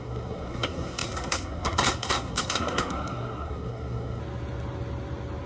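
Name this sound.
plastic packaging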